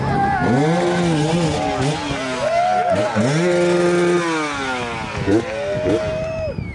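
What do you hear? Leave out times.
Dirt bike engine revving in repeated rises and falls as it is ridden over logs and rocks on a slick hard enduro course.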